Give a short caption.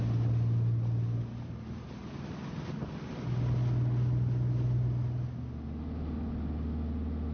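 Fishing charter boat under way at speed: a steady engine drone with the rush and splash of its wake, and wind on the microphone.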